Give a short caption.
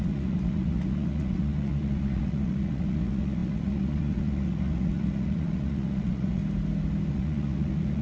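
Steady cabin noise inside a Boeing 737-700: a strong, even low hum from its CFM56-7B turbofan engines and cabin air, with no rise or fall in pitch.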